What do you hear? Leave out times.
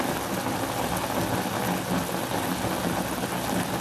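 Steady rain, an even hiss of falling drops.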